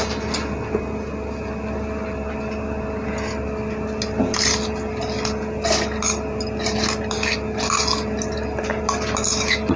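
A steel spoon and stainless-steel bowls clinking and scraping against a stainless-steel mixer-grinder jar as soaked rice and lentils are scooped and tipped in. The clinks are light and scattered, over a steady background hum.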